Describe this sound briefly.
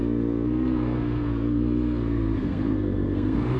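Motocross bike engine running hard through deep sand, its revs rising and falling continually with the throttle and gear changes, with a few short drops in revs.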